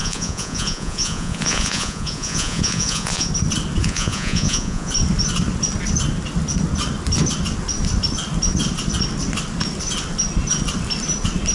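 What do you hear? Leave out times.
Soft clicks and taps of food being handled and pushed onto carved wooden skewers, with a few sharper clicks scattered through, over continuous high-pitched chirping.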